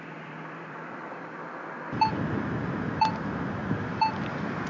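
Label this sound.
crossing signal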